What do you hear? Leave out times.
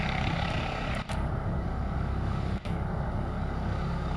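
Airbus H145 D3 helicopter hovering low, its five-blade main rotor, fenestron tail rotor and twin turboshaft engines running with a steady, loud, deep noise.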